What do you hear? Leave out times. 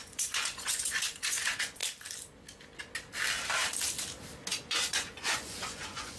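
Flat steel scraper blade scraping loose, flaking plaster and paint off a damp-damaged wall in quick repeated strokes, the metal edge rasping over the hard surface, with short pauses between runs of strokes.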